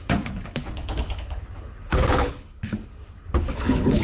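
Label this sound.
toilet flush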